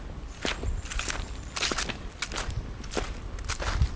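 Footsteps on dry leaf litter, a crackling step about every 0.6 seconds at a steady walking pace.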